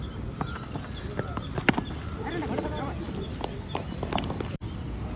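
Ambience of an amateur cricket match in play: faint, distant voices of players, with scattered light taps and knocks. The sharpest knock comes about halfway through.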